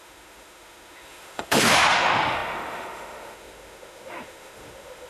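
A single loud rifle shot about one and a half seconds in, preceded by a faint click, its report dying away over about a second and a half.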